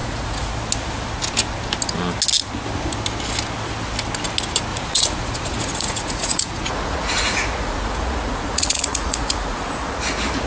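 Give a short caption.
Metal handcuffs clinking and clicking as they are fastened around a railway rail: scattered sharp metallic clicks.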